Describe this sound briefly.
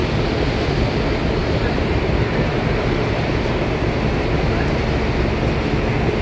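Wind buffeting the microphone over the steady rush of sea water along a moving ferry's hull, with a faint low hum from the ship.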